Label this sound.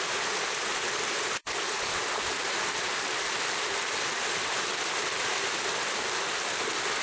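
stream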